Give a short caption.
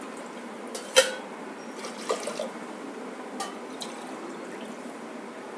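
Water poured from a steel tumbler into a pressure cooker of dry arhar dal, a steady splashing pour, with a few sharp clinks of metal vessels.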